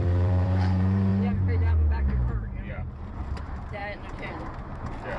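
Road and engine noise inside a moving car. It opens with a loud, steady low drone that starts abruptly and stops about two seconds in.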